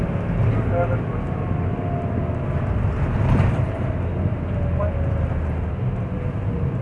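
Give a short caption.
Steady low rumble of a car driving through city traffic, heard from the moving car.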